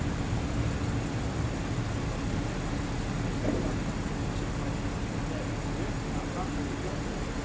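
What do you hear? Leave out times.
Parked cars idling with a steady low hum.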